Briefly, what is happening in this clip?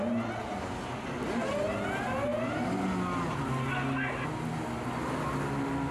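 Stand-up jet ski engine revving hard again and again.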